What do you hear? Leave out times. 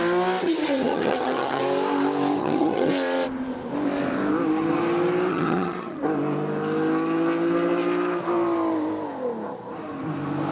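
Historic Porsche 911 rally cars' air-cooled flat-six engines at racing speed, one car after another.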